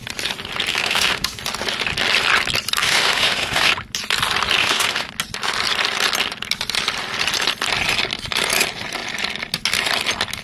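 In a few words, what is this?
snail shells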